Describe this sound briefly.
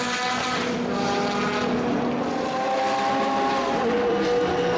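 Historic racing car engines running hard on track.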